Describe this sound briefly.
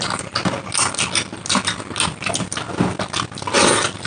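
Two people eating rice and egg curry with their hands close to the microphone: chewing, and fingers mixing rice on the trays, heard as a continual run of small clicks.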